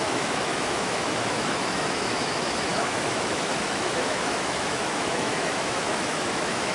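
Waterfall: a steady, even rush of white water pouring down.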